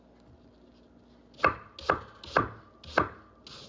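Chef's knife chopping a peeled apple on a wooden cutting board: a run of sharp knocks of the blade meeting the board, about two a second, starting about one and a half seconds in.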